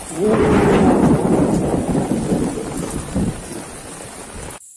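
Heavy rainstorm with strong wind on the microphone: a loud rumble swells about half a second in and dies away over the next few seconds over the steady rain. The sound cuts off abruptly near the end.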